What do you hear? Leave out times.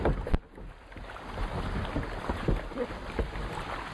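Kayak running a riffle, river water rushing and splashing past the hull, with wind buffeting the microphone.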